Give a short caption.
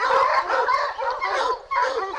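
A pack of Plott hounds barking and bawling over one another without a break, the tree bark of hounds holding game up a tree.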